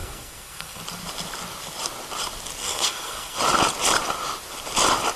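Wet plastic rain cover being handled and shaken, crinkling and rustling, with two louder crinkles about three and a half and four and a half seconds in.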